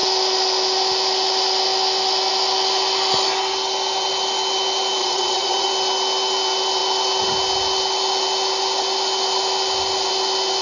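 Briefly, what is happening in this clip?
Brushless cordless drill-driver in low gear, running a steady whine as an 8 mm twist bit grinds at a metal flue pipe.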